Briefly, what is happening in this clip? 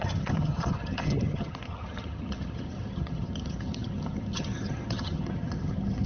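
Footsteps on a paved walkway, heard as scattered sharp clicks.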